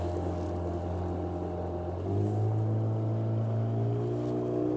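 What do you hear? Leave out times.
Boat motor running under way.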